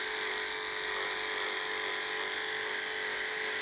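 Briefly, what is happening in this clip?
Electric pet grooming clipper with a #10 blade, running with a steady hum as it shaves a schnauzer's head against the grain.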